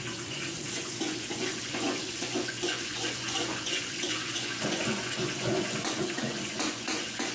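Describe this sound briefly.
Water running steadily, as from a tap.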